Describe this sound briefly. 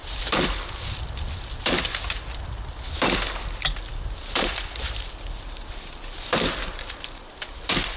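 Hand-forged axe on a hickory handle chopping into a standing tree trunk.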